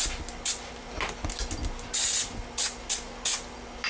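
Aerosol can of Pam cooking spray hissing in a series of short sprays, one longer about two seconds in, as it greases the inside of ceramic ramekins.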